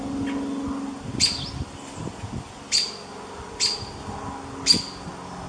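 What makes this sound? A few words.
bird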